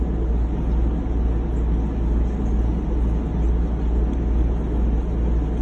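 Steady low background hum and rumble, even throughout, with no distinct events standing out.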